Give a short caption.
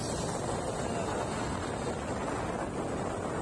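Wind buffeting the microphone on a moving motorcycle: a steady, loud low rush that drowns out any clear engine note.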